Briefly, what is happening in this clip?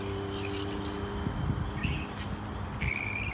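Grey-headed flying foxes calling from their roost.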